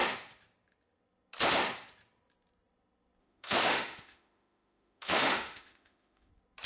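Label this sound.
machine gun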